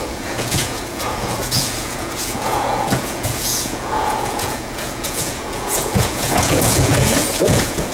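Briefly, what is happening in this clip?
Two grapplers wrestling on foam mats: bare feet scuffing and stamping, and hands and bodies slapping together, with short grunts and hard breathing between.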